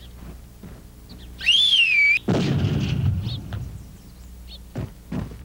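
A high, wavering whistle, cut off about two and a half seconds in by a gunshot blast whose rumbling tail dies away over about a second; a few soft knocks follow near the end.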